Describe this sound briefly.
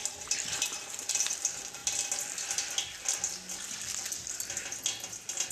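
A thin stream of freshly pressed pear juice pouring off a basket fruit press's tray into a pot of juice: a steady splashing trickle.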